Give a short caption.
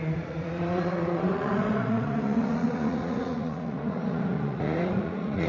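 A race car's engine being driven hard, its pitch climbing and dropping again and again as it revs and shifts.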